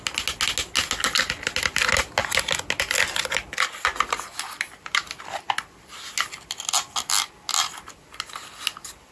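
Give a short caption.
Toy plastic parts being handled: many light clicks and taps of a hard plastic toy wagon body and its wheels, with several short spells of rustling and scraping.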